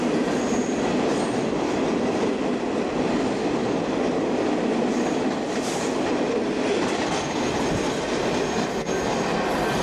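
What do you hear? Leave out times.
A train running past, with the steady rumble and clatter of wheels on rails and a thin high wheel squeal at times.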